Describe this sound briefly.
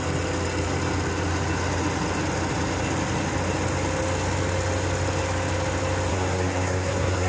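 Tracked combine harvester running steadily while cutting a rice crop: its engine and threshing machinery give a continuous drone with a steady low hum.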